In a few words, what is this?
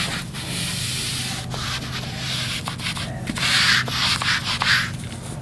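whiteboard eraser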